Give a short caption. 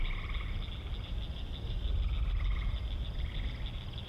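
Frogs calling.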